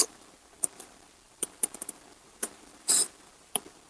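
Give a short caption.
Close-up eating sounds: irregular wet mouth clicks and lip smacks while chewing fried fish.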